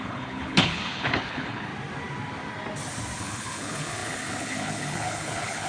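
Paint sprayer hissing steadily as paint is sprayed onto a wall, with a sharp loud burst a little after half a second in and a smaller one half a second later.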